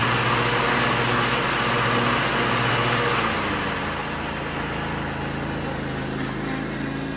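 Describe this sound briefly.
Husqvarna riding lawn tractor's engine running as it drives past and away.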